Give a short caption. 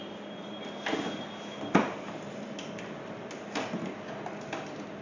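A large cardboard soundbar box being cut open with a box cutter and handled: scraping and rustling of cardboard and tape, broken by several sharp knocks and clatters, about four of them standing out. A faint steady hum runs underneath.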